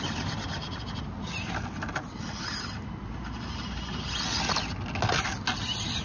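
Axial SCX24 1/24 crawler on its stock brushed motor, the motor and gearbox running as the truck crawls over rock with its tyres scraping and grinding. There are two sharp knocks about five seconds in, as the truck comes down off the rock.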